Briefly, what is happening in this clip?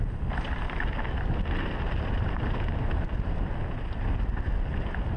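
Steady wind rushing over the microphone of a camera on a mountain bike riding fast down a dirt trail, mixed with the low rumble of tyres on dirt and a few brief rattles over bumps.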